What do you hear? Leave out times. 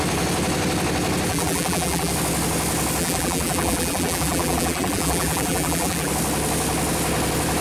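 Band sawmill running and sawing through a teak log: a loud, steady machine drone with a constant hum under a dense hiss of the blade cutting.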